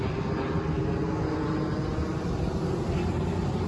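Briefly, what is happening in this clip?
Police helicopter circling overhead, a steady rotor and engine drone that slowly shifts in pitch.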